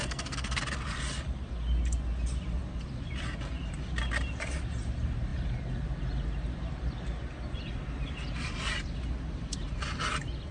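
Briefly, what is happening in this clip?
Eating sounds: a plastic utensil clicking and scraping in a foam cup, with chewing and a few sharp clicks now and then, over a steady low hum.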